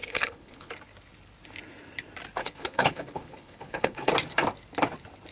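Irregular light metallic clicks and taps from a car battery terminal clamp and its nut being fitted and tightened onto the battery post.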